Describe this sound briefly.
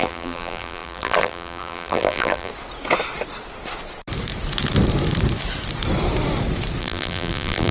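Dry wooden sticks knocking together as they are laid into a pile, a few separate clacks.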